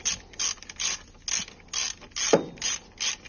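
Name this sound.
ratchet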